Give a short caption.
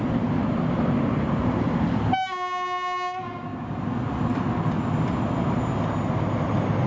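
ST48 diesel locomotive running as it approaches hauling a train of freight wagons.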